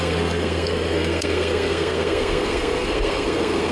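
Steady rushing of a fast-flowing river with a constant low hum beneath it, and a single sharp click about one and a half seconds in.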